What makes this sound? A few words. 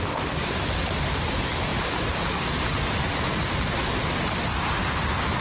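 outdoor ambience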